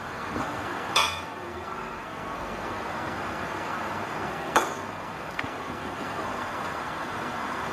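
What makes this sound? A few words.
cutlery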